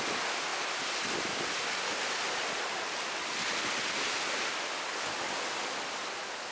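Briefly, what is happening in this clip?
Small sea waves breaking and washing up a sandy beach in a continuous surf wash that swells and eases.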